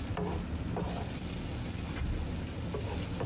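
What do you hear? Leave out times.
Beef fajita sizzling on a hot electric griddle while a wooden spatula scrapes the pieces up and drops them into a pan of cooked meats. The frying hiss runs under a scatter of sharp scrapes and taps.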